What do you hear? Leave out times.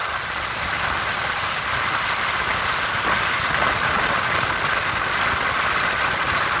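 Steady running noise of a road vehicle in motion, heard from on board: engine, tyre and wind noise with no sharp events.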